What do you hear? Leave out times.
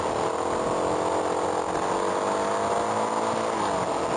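Motorcycle engine under way, its pitch rising and falling again and again as the throttle opens and closes and gears change through the bends, over a steady rush of wind and road noise.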